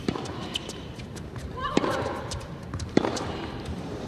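Tennis ball struck back and forth in a baseline rally, a racket hit about every 1.3 s. One hit about 2 s in comes with a player's short rising-and-falling grunt.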